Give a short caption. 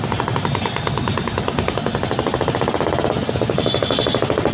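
Passenger coaches of an express train rolling past on the track: a continuous rumble and clatter of wheels on rail.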